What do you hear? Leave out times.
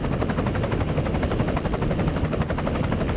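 Helicopter rotor and engine noise as heard in the cockpit.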